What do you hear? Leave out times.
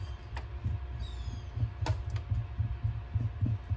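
Small clicks and taps with soft rubbing as a fingertip and paintbrush press a glued paper napkin onto a resin mold.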